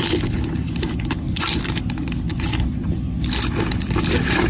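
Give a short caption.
Plastic bag crinkling and rustling.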